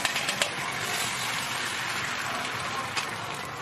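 Egg frying on a hot flat-top griddle, sizzling steadily with sharp crackles and pops in the first half second and again near the end.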